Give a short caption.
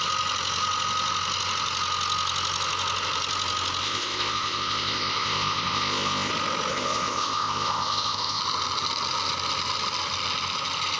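Diesel engine of a TAFE farm tractor running steadily under load while it pulls a rotary tiller through dry field soil, with a steady high whine over the engine sound.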